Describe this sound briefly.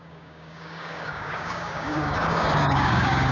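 A Porsche 911 rally car's flat-six accelerating hard past at high revs, its engine note climbing.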